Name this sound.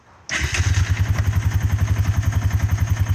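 ATV engine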